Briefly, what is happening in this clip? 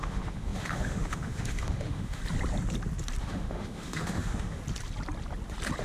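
Kayak paddle strokes splashing into the water in a steady rhythm, with water washing along the narrow hull.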